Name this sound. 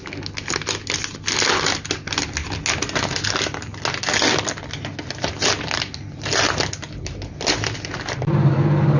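plastic wrapper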